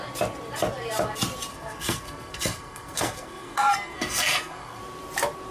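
Chinese cleaver chopping pickled mustard greens on a wooden chopping board, with sharp separate strikes about two a second. A little past halfway there is a clatter and a scrape as the cut pieces are swept off the board into a steel bowl, then a few more chops near the end.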